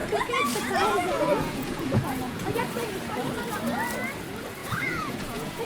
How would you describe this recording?
Zoom H4n, 90° - recorded late afternoon by Stechlinsee as people played in the lake